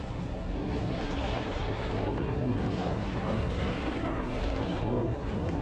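Loud, steady wind rushing over the microphone of a camera carried by a skier moving downhill.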